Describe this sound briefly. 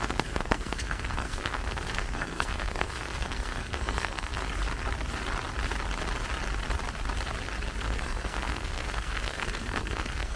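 Steady rain falling: an even patter of raindrops.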